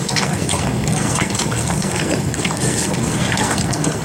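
A litter of three-week-old puppies lapping and slurping milk formula from a stainless steel pan, a steady, irregular patter of small wet clicks.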